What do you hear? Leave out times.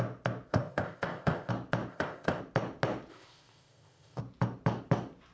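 A mallet striking a leather stitching chisel (pricking iron), driving its prongs through layers of leather to punch stitch holes.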